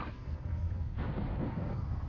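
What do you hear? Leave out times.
Wind buffeting the action camera's microphone in paragliding flight: a loud, uneven low rumble.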